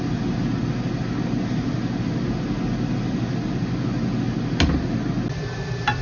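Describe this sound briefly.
Steady low mechanical hum.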